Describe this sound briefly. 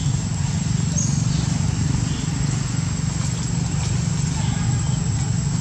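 Outdoor ambience: a steady low rumble under a thin, steady high-pitched whine.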